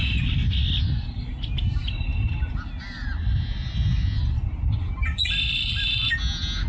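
Birds calling: a harsh call about a second long at the start and another around five and a half seconds in, with a few shorter notes between, over a steady low rumble.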